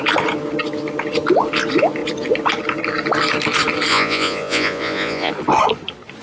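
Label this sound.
trolling motor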